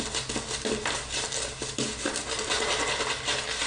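Shaving brush working soap lather on a face: soft, irregular small clicks and crackles of bristles and lather, the lather still on the dry side and needing more water.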